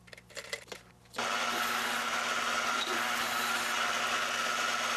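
Chinese mini metal lathe switched on about a second in, running with a steady motor whine and gear noise. A few light clicks before it starts.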